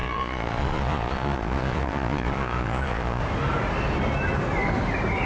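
Outdoor ambience: a steady wind rumble on the microphone, with birds chirping on and off, more of them near the end.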